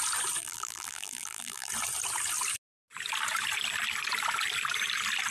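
Shallow rocky stream trickling and babbling over stones, with many small splashes. The sound breaks off completely for a moment about halfway through, then resumes a little louder.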